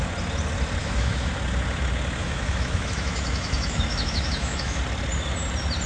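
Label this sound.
bird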